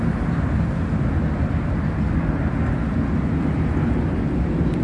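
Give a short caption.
Steady low outdoor rumble with a faint hum under it, the kind made by wind on the microphone or distant traffic.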